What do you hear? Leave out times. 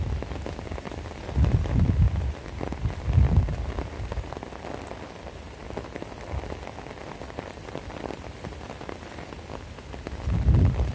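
Heavy rain falling in a steady hiss.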